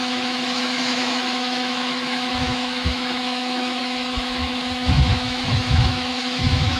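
Steady low hum with a faint hiss during a silent meditation pause, with a few soft low thumps in the second half.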